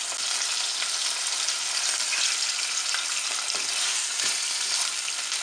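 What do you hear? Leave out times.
Two whole tilapia sizzling steadily as they shallow-fry in hot oil in a non-stick pot, being browned on both sides. A few light taps and scrapes of a spatula turning them.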